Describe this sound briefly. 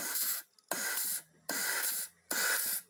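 Compressed-air nozzle blowing in short hissing blasts, about six of them, into the E (overdrive) clutch feed passage of a 6R80 automatic transmission case during an air pressure check. The air escaping is taken as a sign that the clutch is probably not sealing 100% on its sealing rings.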